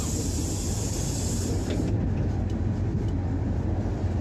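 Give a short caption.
Cabin sound of a PAZ-320302 city bus: the engine runs with a steady low rumble.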